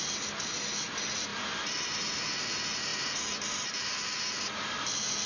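Handheld grinder running against the hardfaced steel surface of a cement-mill roller press roller, a loud steady grinding noise as flux and slag are ground off the weld build-up.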